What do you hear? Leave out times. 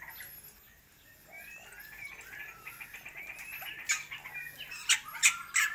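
Bali myna singing: a varied run of warbling, gliding whistles mixed with sharp clicks and harsh squawk-like notes.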